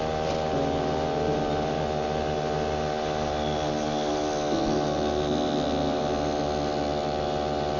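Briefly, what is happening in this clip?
Motorcycle engine running at fairly steady revs while riding.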